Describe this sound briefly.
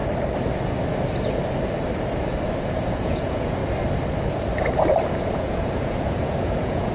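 Steady low rushing outdoor noise.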